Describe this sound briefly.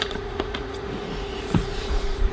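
Scattered clicks and small clinks of a hand screwdriver and screws while the air box is unscrewed.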